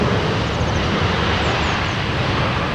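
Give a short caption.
Jet airliner engine noise.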